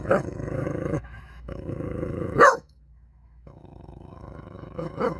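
Chow chow growling in three long rough stretches, each with a short sharp bark-like snap. The loudest snap comes just before halfway.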